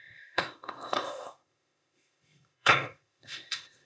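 A ceramic food bowl being handled: a click, a short rattle of dry hamster seed mix, then a louder knock of the bowl set down on a kitchen scale about three seconds in, followed by a few lighter clicks.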